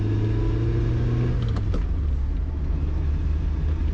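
Hillman Imp's rear-mounted 875 cc all-aluminium four-cylinder engine heard from inside the cabin, pulling with its note rising slightly. About two seconds in the note drops suddenly, with a couple of clicks, and settles to a steady lower rumble.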